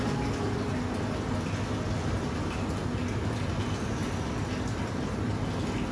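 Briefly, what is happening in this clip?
Steady rushing, hissing noise of running water, even throughout.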